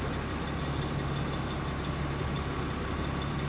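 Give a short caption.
Steady low drone of vehicle engines as a slow line of police cars and SUVs rolls past.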